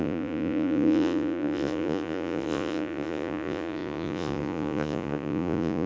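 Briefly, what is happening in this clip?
Zero 10x electric scooter in motion.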